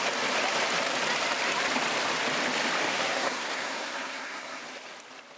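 Water from a small waterfall spilling over a stone ledge, rushing steadily, then fading out over the last two seconds.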